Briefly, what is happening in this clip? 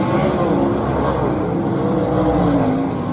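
A field of 410 sprint cars racing at speed, their 410-cubic-inch V8 engines running hard, the pitch rising and falling as drivers come off and back on the throttle. The sound swells and fades over and over as cars pass close by.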